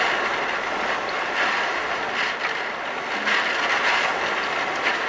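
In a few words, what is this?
wind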